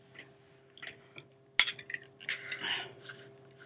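Things being handled on a desk, with a sharp knock about two seconds in, then rustling and clicks as the plastic lid of a Nutella jar is gripped and twisted. A faint steady hum runs underneath.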